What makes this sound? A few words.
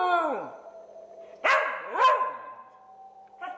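dog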